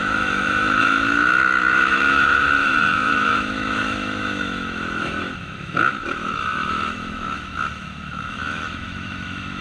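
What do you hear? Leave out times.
Motocross dirt bike engines heard from a helmet camera, revving up and down with the throttle as the bike rides the track, among other dirt bikes.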